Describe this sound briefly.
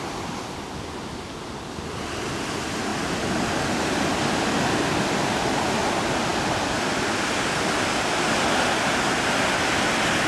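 Steady rushing noise of wind and surf off a choppy, whitecapped sea, swelling and easing slowly.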